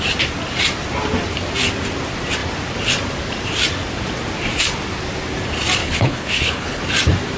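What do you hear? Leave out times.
Kitchen knife scraping and shaving the skin off a small taro corm held in the hand.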